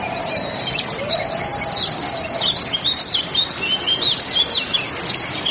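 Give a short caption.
Dense chorus of small birds chirping and calling over a steady hiss.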